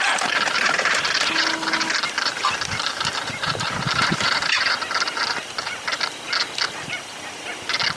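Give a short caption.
Southern crested caracaras calling in harsh, rapid rattling series, on and off, as they squabble and fight among themselves.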